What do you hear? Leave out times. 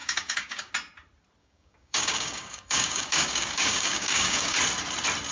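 Iron bars of an old zoo cage rattling in two long runs of rapid metallic clanks.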